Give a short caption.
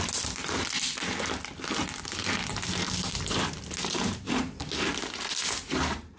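A spatula stirring slime full of sprinkle beads and pom-poms in a bowl, with faint scattered squelches and clicks.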